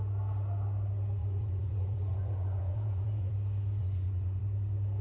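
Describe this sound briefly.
A steady low hum at an even level.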